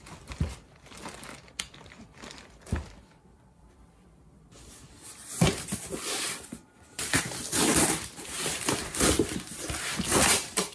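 A cardboard parcel being unboxed: after a few light knocks, about halfway through come busy rustling and crinkling as the box is opened and plastic-wrapped items are pulled out of it.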